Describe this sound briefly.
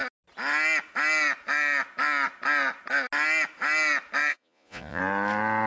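A sequence of animal calls. First a rough, noisy stretch in two parts.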